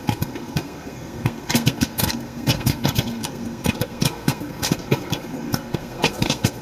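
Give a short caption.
Popcorn kernels popping in a pot under a glass lid.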